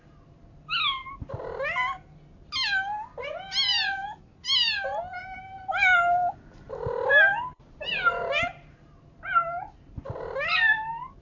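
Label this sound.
cat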